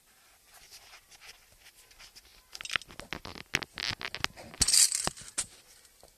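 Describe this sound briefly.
Handling noise.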